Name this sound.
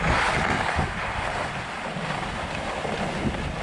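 skis on snow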